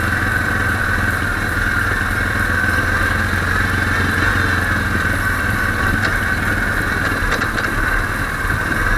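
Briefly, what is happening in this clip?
ATV engine running steadily at low speed as the quad rides along.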